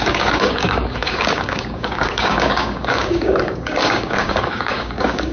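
Plastic tissue packet crinkling as tissues are pulled out of it: an irregular run of crackles and rustles.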